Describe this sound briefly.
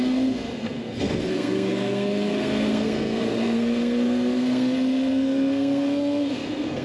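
Ford GT40 Mk1's 4.9-litre V8 accelerating hard through the gears, its pitch climbing in each gear.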